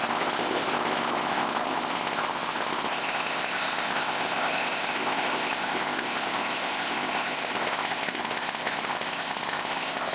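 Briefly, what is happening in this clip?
MH-60 Seahawk helicopter's twin turboshaft engines and main rotor running at close range, a loud steady rotor and engine noise with a thin high turbine whine that rises slightly late on.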